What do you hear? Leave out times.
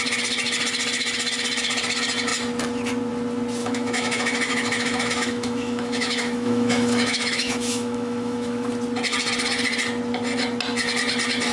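A flat hand file rasping across a hickory axe handle in runs of back-and-forth strokes with short pauses between them, shaping the shoulder of the handle. A steady low hum runs underneath.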